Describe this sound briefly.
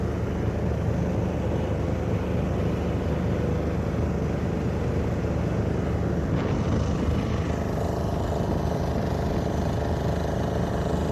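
Speedboat's outboard engines running at cruising speed: a loud, steady drone mixed with the rush of wind and churning wake.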